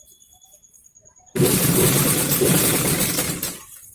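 Sewing machine running in one burst of about two seconds, starting suddenly about one and a half seconds in and dying away near the end, stitching a line of topstitching over the piping on a blouse neckline.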